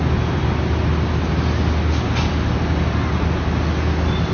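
Steady city street traffic noise: a continuous low rumble of passing vehicles, with a brief higher hiss about one and a half seconds in.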